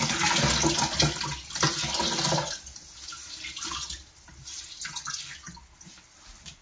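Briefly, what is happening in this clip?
Cloth rubbing and wiping along a hand-sanded, painted wooden cabinet door frame in irregular swishing strokes, clearing off sanding dust.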